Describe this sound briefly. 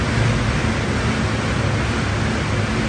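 Air bike's fan wheel spinning fast under hard pedalling and arm pushing: a steady, loud whoosh of air with a low hum underneath.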